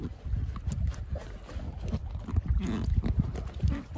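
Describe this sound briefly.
Wind buffeting the microphone while choppy lake water sloshes and slaps against a rubber float tube: an uneven low rumble with irregular splashes.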